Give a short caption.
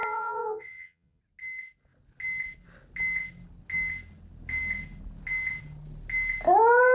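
Jack Russell terrier howling: several short whining calls that slide down in pitch.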